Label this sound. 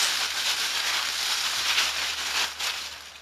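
dry leaves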